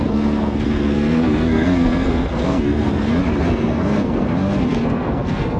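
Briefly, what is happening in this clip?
Off-road racing dirt bike's engine being ridden hard, its pitch rising and falling over and over as the throttle is worked, over a constant rushing noise.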